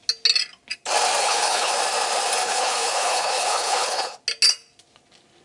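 Mazzer Kold espresso grinder grinding a dose into a portafilter for about three seconds: its motor starts a little over half a second in, runs steadily with an even grinding noise, and winds down with a falling tone as it stops. A few short clicks and knocks come just before and after.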